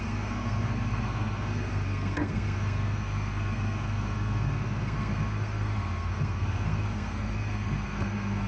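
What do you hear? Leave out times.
Stratasys Objet260 Connex3 PolyJet 3D printer powered on and humming steadily, its print head parked.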